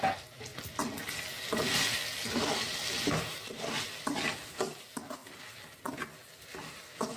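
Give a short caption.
Metal spoon stirring and scraping masala-coated chicken pieces around a metal kadai, with irregular knocks against the pan.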